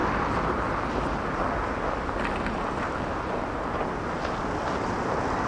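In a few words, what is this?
tram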